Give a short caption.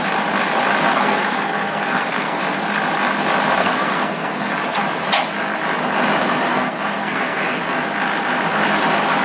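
A small portable drum concrete mixer running steadily, its drum turning on the ring gear with its load churning inside.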